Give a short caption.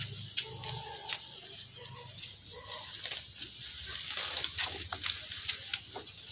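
Grass and weeds rustling and snapping as they are pulled up by hand, with irregular sharp crackles throughout.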